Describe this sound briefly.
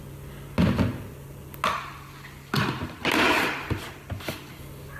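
Kitchen containers and utensils being handled and set down during smoothie making.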